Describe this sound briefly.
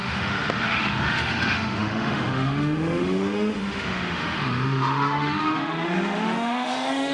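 Drift cars sliding sideways through a corner, their engines revving hard up and down again and again while the rear tyres squeal and skid, smoking.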